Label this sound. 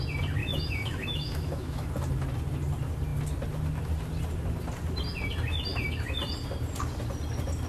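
bird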